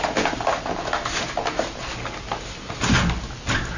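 Light plastic clicks and handling noise from a Dell Latitude D620 laptop as its battery is seated and the laptop is picked up and turned over. A few small, scattered clicks are followed by a louder stretch of handling about three seconds in.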